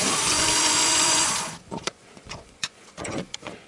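Cordless drill-driver with an 8 mm socket spinning out a bolt on a Honda Civic's air filter housing: one steady burst of about a second and a half that winds down quickly, followed by a few light clicks of plastic parts being handled.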